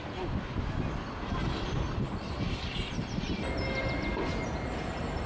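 Diesel freight locomotive running past hauling a rake of covered hopper wagons: a steady rumble of engine and wheels on rail, with a couple of knocks from the wagons near the end and short high squeals and a thin held tone in the second half.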